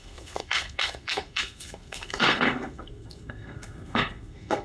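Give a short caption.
Tarot cards being shuffled and handled: a run of irregular sharp snaps and taps of the cards.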